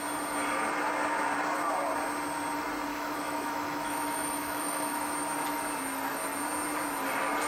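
Hydraulic pump of a LESU RC scale excavator running with a steady whine, with louder rushing surges about half a second in and again near the end as the valves open to work the boom and grapple.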